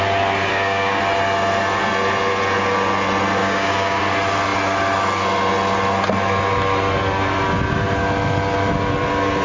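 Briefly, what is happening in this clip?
Gas-powered blower running steadily: a constant engine drone that holds one pitch.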